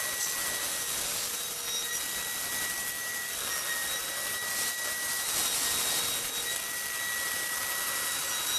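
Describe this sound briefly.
Bandsaw running and cutting through a thick block of hardwood along a curve: a steady hiss of the blade in the wood with a faint high whine.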